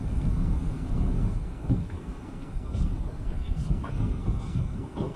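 Wind buffeting the microphone over a steady low rumble of water and boat on choppy water, with faint indistinct voices.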